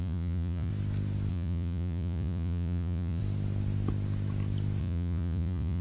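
A steady low electrical hum, a buzz of even overtones that holds unchanged, with a few faint ticks.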